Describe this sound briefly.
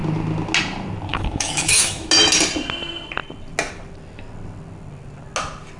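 Metal spatula and serving spoon knocking and scraping against a metal cooking pan, in a string of separate clinks and scrapes.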